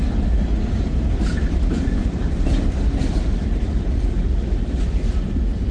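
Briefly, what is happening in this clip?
Freight train boxcars rolling past: a steady rumble of steel wheels on the rails, with clickety-clack as the trucks cross rail joints.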